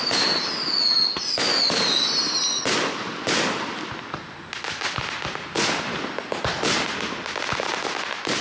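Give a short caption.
Aerial fireworks shells bursting in rapid succession: many sharp bangs and crackling.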